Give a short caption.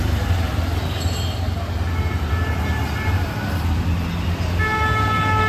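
Street traffic: vehicle engines running, with a steady wash of road noise.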